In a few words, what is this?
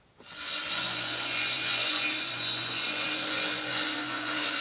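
power saw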